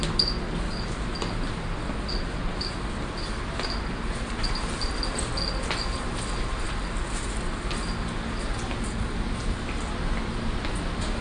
North Hsinchu Station, 新竹市東區 - walking in the Station
walking in the Station